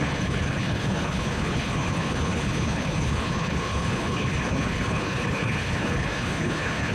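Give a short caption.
Steady mechanical drone with air noise and a low rumble, with a faint thin whine above it, from the running equipment of a rubber extrusion and microwave vulcanization line.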